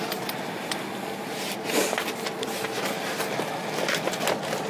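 Rummaging in a fabric equipment bag: soft rustling and a few short clicks, twice, over a faint steady hum.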